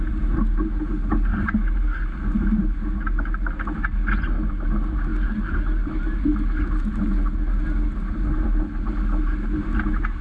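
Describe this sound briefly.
Water rushing and splashing along the hull of a Vaucluse Junior sailing dinghy under way, with a steady low rumble of wind on the boat-mounted camera and scattered small knocks.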